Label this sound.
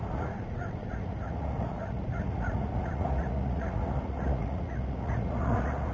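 birds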